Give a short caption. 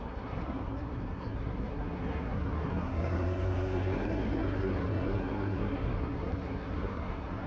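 Vehicle engine running at low speed, a steady low rumble whose pitch rises and falls slightly.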